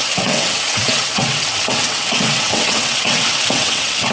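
Diced vegetables sizzling in oil in a kadai as they are sautéed, with a wooden spatula scraping and knocking against the pan about twice a second.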